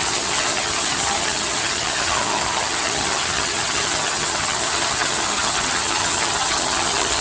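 A steady, even rushing noise that holds at one level throughout, with faint voices in the background.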